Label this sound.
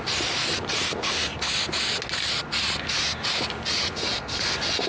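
spray can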